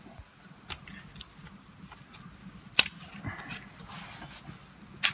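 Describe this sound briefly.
Steel friction discs and plates from an all-wheel-drive coupling's clutch pack clinking and clicking against each other as they are handled. Irregular light clinks.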